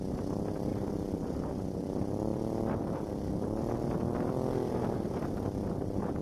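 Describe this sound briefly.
Small 3D-printed two-bladed wind turbine spinning in strong gusty wind.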